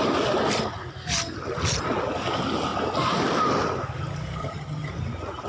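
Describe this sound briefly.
Small waves washing up onto a pebbly beach and draining back, swelling and fading a few times.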